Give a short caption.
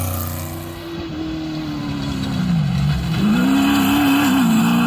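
Off-road racing buggies' engines revving hard as they pass one after another on a dirt track. The pitch climbs and drops repeatedly with throttle and gear changes, over a steady low engine drone.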